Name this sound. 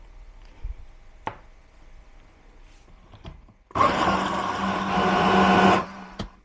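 blender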